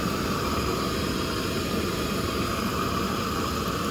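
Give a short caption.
Long-wand propane torch burning with a steady, even hiss of gas and flame that does not change.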